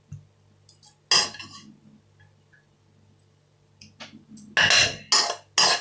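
Metal spoon knocking against the wok and the bowl while scooping fried rice: one sharp knock about a second in, then a quick run of four or five knocks, about two a second, near the end.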